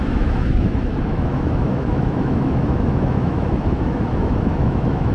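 Steady low hum and rumble of an electric express train standing at a station platform.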